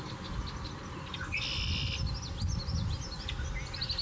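Birds calling over low wind rumble on the microphone. There is a high held note with a fast trill at the start and again near the end, a buzzy call about one and a half seconds in, and scattered short chirps.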